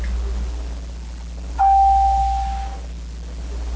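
A single ding: one clear, steady tone that starts sharply a little under two seconds in and fades out over about a second, against near silence.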